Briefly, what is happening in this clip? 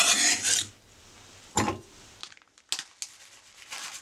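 Irregular kitchen prep sounds.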